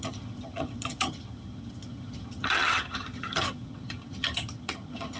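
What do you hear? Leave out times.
Scattered light clicks, ticks and small scrapes of a screwdriver working the screws that hold a PC case's glass side panel.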